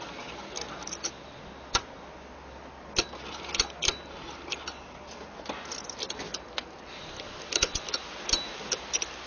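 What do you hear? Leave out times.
Vintage Frister & Rossmann hand-crank sewing machine being worked by hand: sharp, irregularly spaced clicks and clacks from its crank and mechanism.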